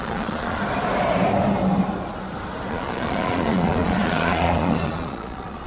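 Road traffic: the engine hum and tyre noise of passing cars, swelling and fading twice.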